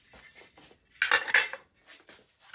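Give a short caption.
Light metallic clicks and scrapes of a screwdriver and small engine parts being handled.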